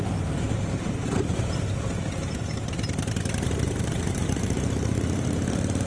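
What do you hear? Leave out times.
A vehicle engine running under way, with a steady drone and rushing noise.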